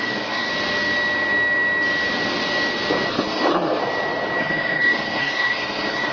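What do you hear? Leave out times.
Grinding ball production line machinery running: a loud, steady mechanical noise with a constant high whine.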